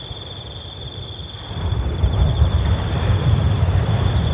Whiritoa Evening
Of all my recordings at Whiritoa, this one reminds me the most of what it sounded like sitting on the deck of my friends beach house drinking a cool beer on a hot summers night..
13 March 2011, ~18:00